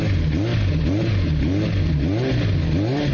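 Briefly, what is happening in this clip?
Kawasaki Zephyr 750's air-cooled inline-four running through an aftermarket Kamikaze exhaust and being revved over and over.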